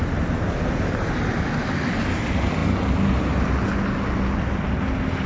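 A car passing on a wet street, its tyre hiss swelling about one and a half seconds in and then fading, over a steady low rumble and wind on the microphone.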